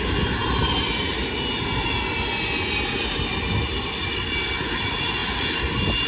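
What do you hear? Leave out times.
Antonov An-124-100's four D-18T turbofan engines running at taxi power: a steady jet whine of several high tones over a low rumble.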